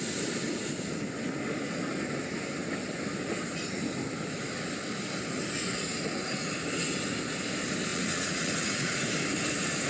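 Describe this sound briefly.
Steam train running: a steady hiss and rumble from a GWR 0-6-2T tank locomotive hauling its coaches.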